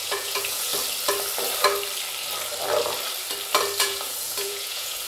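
Sliced onions sizzling in hot oil in an aluminium pressure cooker, while a spatula stirs them and repeatedly scrapes and clinks against the pot's metal side, about ten strokes with brief ringing.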